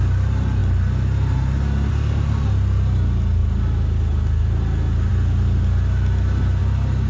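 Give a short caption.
CFMoto ZForce 950 side-by-side's V-twin engine running steadily under way on a rough trail, a constant low drone.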